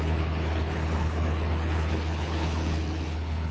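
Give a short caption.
Engine and propeller drone of a small single-engine propeller plane in flight, heard inside the cabin: a loud, steady low hum.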